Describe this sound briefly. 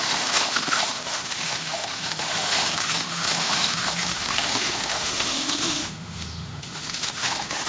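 Soaked sand-cement chunk crumbling between the hands into a bucket of water: gritty crackling with grit and pieces trickling and splashing into the water.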